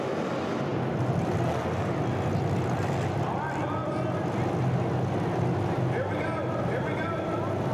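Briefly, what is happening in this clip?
Demolition derby car engines running loudly and steadily as the cars push against each other.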